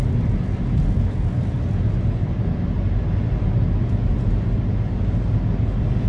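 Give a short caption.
Steady low rumble of a car on the move, engine and tyre noise heard from inside the cabin.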